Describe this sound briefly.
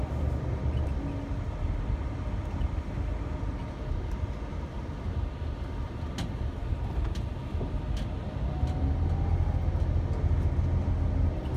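Inside an intercity motor coach.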